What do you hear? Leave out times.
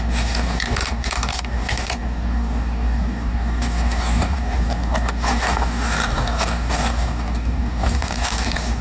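Packaging being unwrapped by hand.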